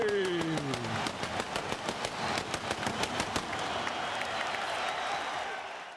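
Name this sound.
announcer and crowd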